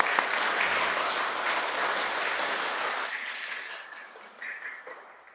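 An audience applauding in a hall, clapping that holds steady for about three seconds, then thins out and dies away.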